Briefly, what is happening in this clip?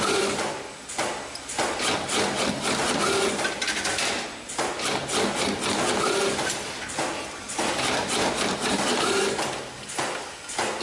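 Automatic bar-forming and cutting production line running.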